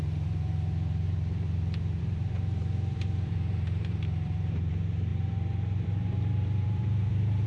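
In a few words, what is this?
car engine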